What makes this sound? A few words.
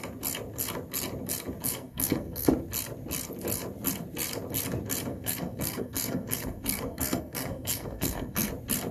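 ratchet wrench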